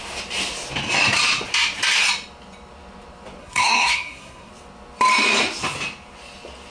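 Handling and rummaging through shop items: a stretch of rustling, then two sharp metallic clinks about a second and a half apart, each ringing briefly.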